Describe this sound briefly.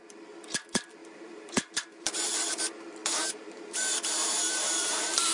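Hand metalworking on thin galvanized sheet: scattered clicks of tin snips cutting.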